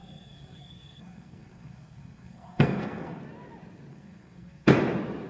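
Two loud firework bangs about two seconds apart, each echoing and dying away.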